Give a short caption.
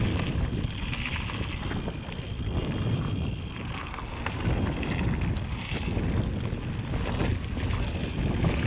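Mountain bike riding a forest singletrack: wind rushing over the microphone on top of a steady rumble of tyres on dirt, with scattered clicks and rattles from the bike over the rough ground.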